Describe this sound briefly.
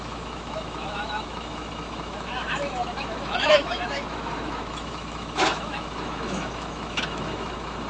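Truck engine running steadily, driving a truck-mounted crane as it lowers a boat hull onto the truck bed.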